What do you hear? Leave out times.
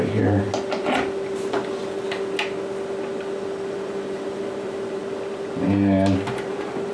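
A few light clicks and knocks as the tuning knob is pushed back onto the radio's encoder shaft and the small transceiver is handled, over a steady hum.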